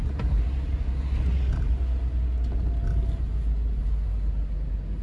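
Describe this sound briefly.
Car engine and road noise heard from inside the cabin while driving, a steady low rumble.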